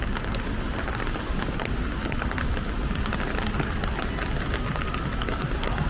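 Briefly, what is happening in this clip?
Steady rain falling, with many single drops ticking close by throughout, over a low steady rumble.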